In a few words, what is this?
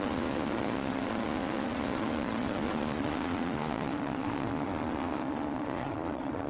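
ATV engine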